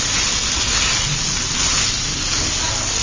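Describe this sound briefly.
Chicken pieces sizzling and bubbling in thick masala in a frying pan while a spatula stirs them, with many sharp clicks of the spatula against the pan.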